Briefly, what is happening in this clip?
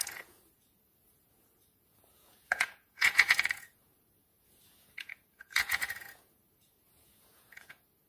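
Batteries being pushed one at a time into a soap dispenser's battery compartment, each going in with a short cluster of clicks and metallic scrapes against the spring contacts.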